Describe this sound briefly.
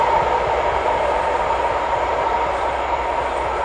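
Container flat wagons of a freight train rolling away along the track, a steady rolling rumble that slowly fades as the train recedes.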